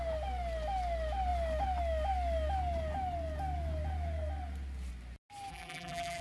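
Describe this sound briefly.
Emergency vehicle siren over a heavy diesel engine rumble.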